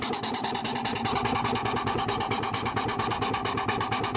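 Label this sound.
traction engine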